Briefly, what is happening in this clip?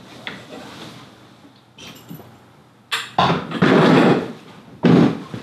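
Insulated fabric walls of a Clam Jason Mitchell ice fishing shelter rustling and its support bars knocking as they are taken out, in irregular bursts.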